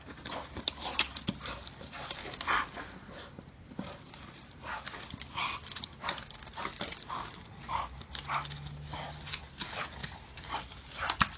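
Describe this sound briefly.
A small terrier-mix dog playing with a dead wooden log on grass: an irregular run of scrapes, knocks and rustles as he grabs, chews and drags it, mixed with the dog's own sounds.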